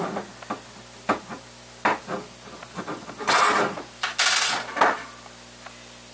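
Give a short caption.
Clinks and knocks of hand tools and small printer parts handled on a desk: several sharp clicks.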